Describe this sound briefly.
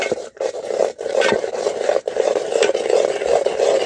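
A ladle stirring nettle soup in a pot and scraping and clinking against its side, in two spells.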